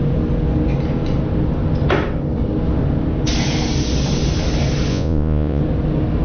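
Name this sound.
spray gun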